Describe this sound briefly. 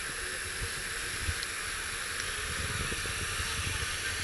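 Steady rush of river water spilling over a low weir, with wind gusting on the microphone.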